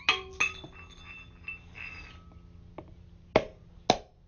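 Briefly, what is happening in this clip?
Hammer striking a coconut shell on a concrete block to crack it open.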